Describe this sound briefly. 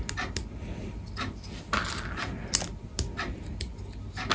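Small plastic Lego bricks being handled and pressed together into a tabletop: a scattering of faint clicks and light taps.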